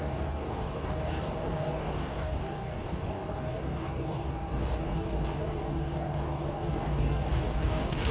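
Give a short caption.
Scania L94UB city bus heard from inside the passenger saloon on the move: its diesel engine and drivetrain run with a steady rumble.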